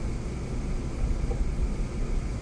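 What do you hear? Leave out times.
A steady low rumble under a constant hiss, unchanging throughout.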